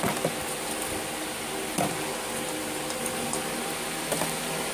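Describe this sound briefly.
Scattered light clicks and knocks as pieces of fried chicken are picked out by hand from a stainless steel bowl and put into plastic containers.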